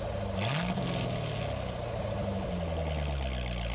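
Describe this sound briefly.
Chevrolet C6 Corvette's LS3 V8 running through a Corsa X-pipe and NPP mufflers soon after a cold start, idling steadily.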